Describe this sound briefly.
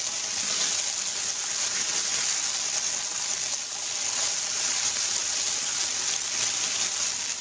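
High-pressure water jet blasting against a paper hornet nest and the shed wall.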